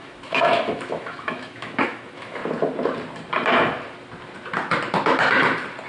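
Thick, lumpy cake mixture scraped and plopping out of a plastic mixing bowl into a metal bundt pan, with knocks of the bowl and utensil against the pan. The sound comes in irregular bursts, with the sharpest knocks about three seconds in and again near the end.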